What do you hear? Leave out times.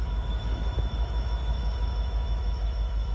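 A pair of EMD SD75I diesel-electric locomotives rolling slowly past, their 16-cylinder two-stroke diesel engines running with a steady pulsing rumble under a steady high whine.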